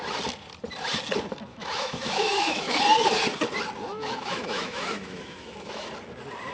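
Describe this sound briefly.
Radio-controlled truck driving on a dirt track: its motor whine rises and falls with the throttle over tyres scrabbling on loose dirt.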